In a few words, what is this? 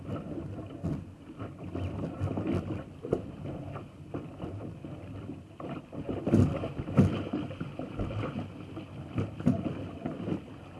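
boat hull water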